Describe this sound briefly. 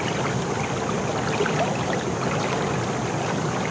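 Muddy rainwater runoff pouring over an eroded earth bank in several small falls and churning in the pool below: a steady, even rush of water with small splashes.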